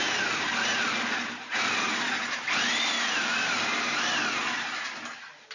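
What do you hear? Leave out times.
Reciprocating saw cutting into a wall's drywall and framing.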